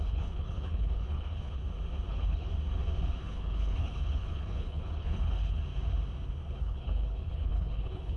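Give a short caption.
Motorcycle engine running at road speed, buried under heavy wind rumble on the microphone. The engine note shifts in pitch a few times with the throttle.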